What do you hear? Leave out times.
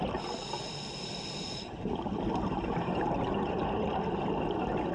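Scuba diver breathing through a regulator underwater.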